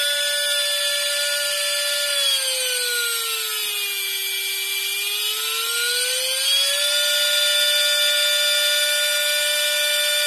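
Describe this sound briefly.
Shimano Force Master 800 electric fishing reel's motor whining as it spins the spool, running unloaded.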